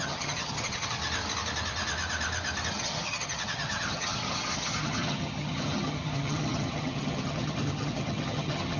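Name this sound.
drag car engine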